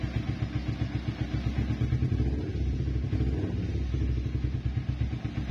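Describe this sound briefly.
Carbureted Kawasaki Ninja 250's parallel-twin engine idling steadily through an R9 Racing aftermarket exhaust, an even, bassy pulse.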